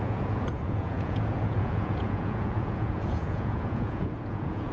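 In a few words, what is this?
traffic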